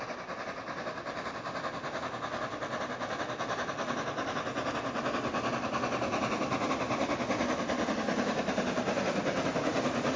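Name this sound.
steam locomotive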